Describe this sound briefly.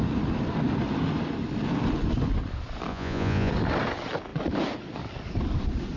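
Snowboard sliding and scraping over packed snow, a rushing noise that swells and eases with each turn, mixed with wind buffeting the action camera's microphone.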